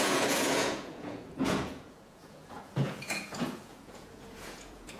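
Workshop clatter during scooter engine work: a loud burst of noise lasting about a second, then a few separate metallic knocks and clinks of tools and engine parts being handled.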